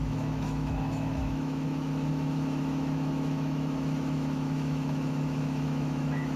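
Wakesurf boat's inboard engine running at a steady, even drone under load, over the rush of its wake and spray.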